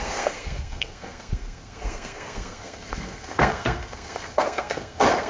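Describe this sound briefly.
Handling noises from parts and packaging: a string of sharp separate clicks and knocks, about eight in all.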